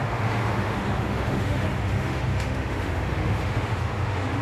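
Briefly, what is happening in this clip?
Steady outdoor background noise with a low rumble and no clear single event.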